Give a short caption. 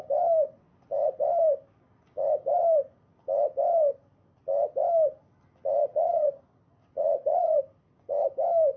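Spotted dove cooing loudly in a long, steady series.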